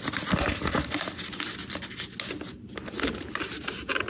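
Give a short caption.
Sheet of paper rustling and crinkling as hands fold it lengthwise into a long strip and press the creases flat, in irregular bursts with a few sharp crackles.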